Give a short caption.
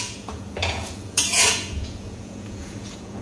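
Steel spatula scraping across a cast-iron tawa as it lifts off a folded ragi dosa, in a string of irregular scrapes and clinks.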